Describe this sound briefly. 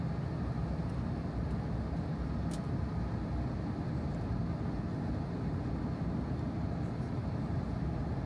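Steady cabin rumble of an Airbus A321neo in flight on approach: engine and airflow noise heard from a window seat beside the engine, even in level.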